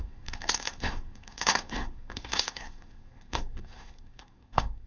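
Clear slime with eyeshadow mixed in, squeezed and kneaded by hand, giving crackling squishes about once a second. The crackles are loudest in the first three seconds and come more sparsely after that.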